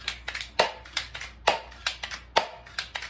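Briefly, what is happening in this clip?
Spring-powered BB gun being cocked by pushing its front slide and fired again and again in quick succession.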